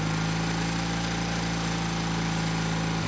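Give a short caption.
Two-stroke engine running with a regular popping beat at low revs.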